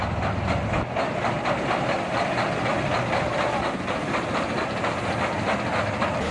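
Race truck's diesel engine running as it rolls slowly by, with a steady hiss and a fast rhythmic clatter. A brief pitched tone sounds at the very start.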